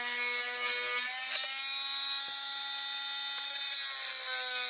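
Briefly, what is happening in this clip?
Oscillating multi-tool running steadily with a buzzing whine as its blade cuts through PVC central-vacuum pipe. Its pitch dips a few times as the blade bears into the plastic and loads the motor.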